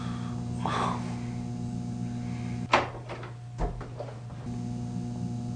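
A door's latch clicks about two and a half seconds in, and a low thump follows about a second later as the door swings open, over a steady low electrical hum.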